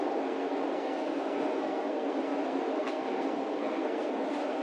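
A steady mechanical drone with a low, even hum, and a couple of faint ticks a little after halfway and near the end.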